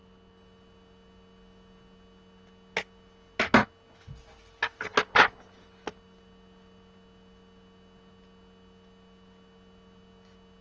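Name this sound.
clicks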